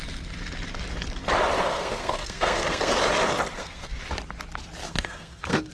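A child's bike rolling over a dirt track, with wind buffeting the handlebar-mounted action-camera microphone in two loud gusts. Scuffs and knocks follow, with a sharp knock about five seconds in as the rider comes down onto the dirt.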